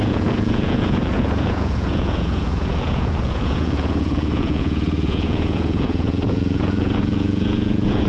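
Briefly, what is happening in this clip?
Kawasaki Ninja 400's parallel-twin engine running while the motorcycle is ridden, heard from the rider's position.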